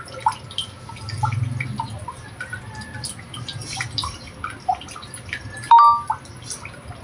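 Thick dark sugar syrup simmering in a metal wok, bubbles popping a few times a second. About five and a half seconds in, a metal spoon clinks once against the wok with a short ring.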